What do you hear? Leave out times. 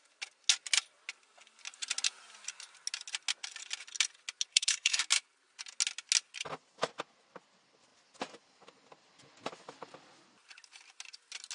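Side cutters and aviation snips clipping through the moulded hard-plastic dividers of a tool case.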